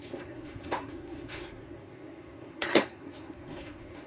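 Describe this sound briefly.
Scattered sharp clicks and taps of a trading card going into a magnetic one-touch card holder and the plastic case being handled on a table.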